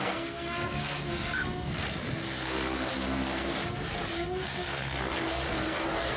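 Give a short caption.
Mikado Logo 700 electric RC helicopter flying 3D aerobatics, with the rotor blades and the whine of the electric motor and drivetrain. Their pitch dips and recovers continually as the collective loading changes through the manoeuvres.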